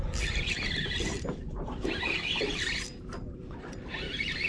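Fishing reel's drag buzzing in three runs of about a second each while a hooked fish pulls line off the reel.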